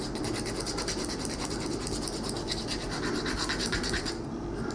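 Needle file scraping over the solder seam of a small brass lure in quick back-and-forth strokes, levelling off the excess solder. The strokes pause briefly a little after four seconds in.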